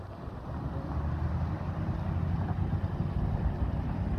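1983 GMC 6500 grain truck's gasoline engine running as the truck drives by on gravel, growing louder as it comes near.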